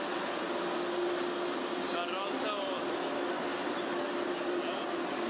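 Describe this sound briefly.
Frecciarossa high-speed train pulling into a station platform: a steady loud rush of train noise with a held hum.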